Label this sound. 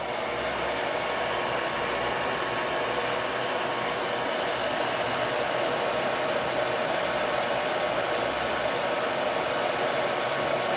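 hair dryer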